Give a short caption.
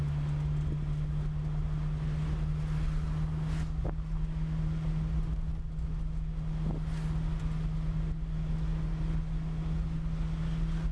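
Car running along a street, heard from inside the cabin: a loud, steady low engine drone with road rumble, and a few short sharp knocks along the way.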